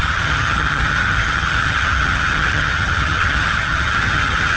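Steady wind rush over the microphone of a camera on a motorcycle cruising at highway speed, with a deep, constant buffeting rumble and road and engine noise blended in.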